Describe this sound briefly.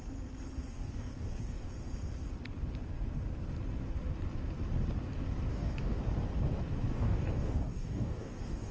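Steady wind noise on the microphone and tyre rumble from a mountain bike rolling downhill on a rough country road.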